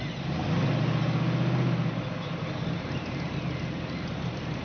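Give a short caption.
Classic Ford Mustang V8 engines on the road.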